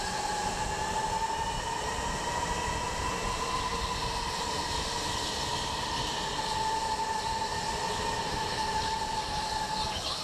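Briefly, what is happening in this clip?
Electric go-kart motor whining at speed, heard from onboard, its pitch drifting slowly up and down as the kart speeds up and slows through the corners, over a steady rushing noise.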